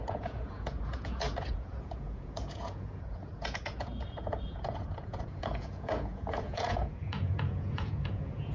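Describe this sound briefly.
Light clicks and taps of model turbojet kit parts being handled and fitted together, with a thin metal rod pushed through holes in the casing.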